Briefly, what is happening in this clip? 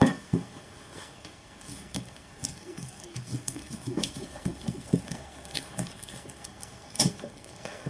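Chef's knife cutting cooked T-bone steak away from the bone, with scratchy scraping strokes and small knocks as the blade works along the bone on a wooden board.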